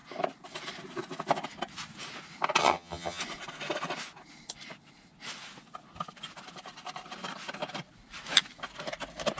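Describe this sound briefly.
Irregular metallic clinks, taps and scrapes of hand work on a Vespa PX125 scooter engine: a screwdriver on screws and metal covers, and tools picked up from and set down on a tiled floor.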